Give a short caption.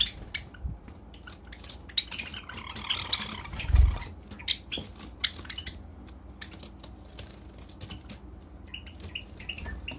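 Pet Java sparrows giving short scattered chirps.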